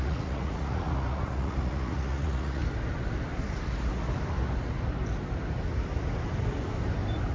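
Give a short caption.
Steady urban traffic noise.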